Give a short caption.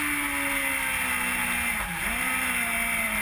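Onboard sound of an inline-four sports bike engine on a racetrack, pulling hard through the gears. Its pitch rises and falls slowly.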